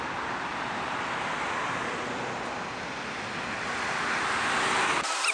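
Steady road traffic: a rush of tyres and engines from cars on a city road, swelling a little about four to five seconds in. The low rumble drops out suddenly just after five seconds, leaving a thinner hiss with a few faint high squeaks.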